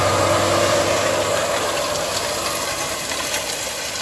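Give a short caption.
Fendt 939 tractor's six-cylinder diesel engine running steadily under load while pulling a Väderstad seed drill through the soil.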